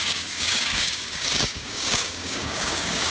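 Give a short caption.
Graco EcoQuip vapor abrasive blaster in rinse mode: a loud, steady hiss of pressurised air and water spraying from the nozzle onto a steel truck cab, the sound wavering as the jet sweeps across the panels.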